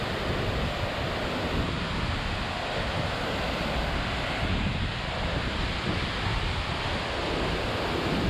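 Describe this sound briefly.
Waterfall in flood: a heavy flow of muddy water pouring over a rock ledge close by, a steady, loud rush of falling water and spray.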